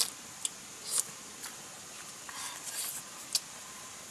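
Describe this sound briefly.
Scattered light rustles and clicks of handling among dry leaves.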